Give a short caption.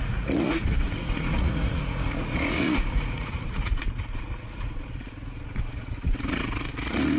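Kawasaki KX450F motocross bike's four-stroke single-cylinder engine revving up and down repeatedly as it is ridden around a dirt track, heard from a camera strapped to the rider's chest.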